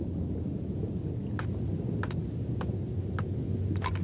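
Low steady background hum with a handful of light, evenly spaced clicks, footsteps on pavement, the last ones coming close together.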